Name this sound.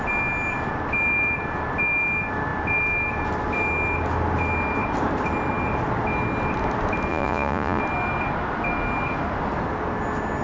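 backup alarm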